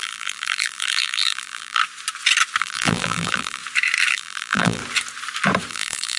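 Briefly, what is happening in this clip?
Hands working a bulk candy vending machine: a steady run of clicks, rattles and metallic jingling as the clear plastic candy canisters are taken off and handled, with several dull knocks scattered through.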